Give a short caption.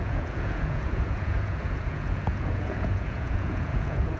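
Motorboat under way.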